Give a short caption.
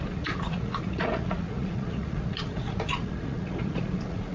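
A person chewing a bite of deep-fried Italian sausage egg roll with the mouth closed, close to the microphone. Scattered sharp crunches and mouth clicks are spread irregularly through the chewing.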